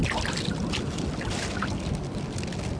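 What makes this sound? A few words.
water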